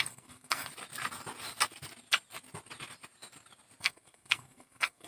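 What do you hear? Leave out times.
Close-miked chewing of a fish and raw-vegetable salad.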